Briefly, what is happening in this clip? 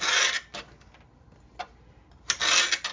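Kitchen knife slicing through zucchini onto a plastic cutting board.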